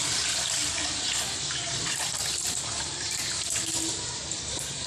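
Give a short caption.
Beef broth poured in a stream from a pot into a metal wok, splashing steadily as the wok fills.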